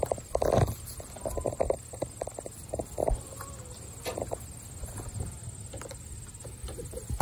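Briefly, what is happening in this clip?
Rabbits tearing and chewing fresh grass close up: irregular soft crunching and snipping.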